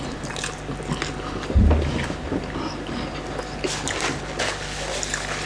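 People chewing and biting cooked chicken and pulling it apart by hand: wet mouth sounds and irregular small clicks and crunches, with one low thump about one and a half seconds in.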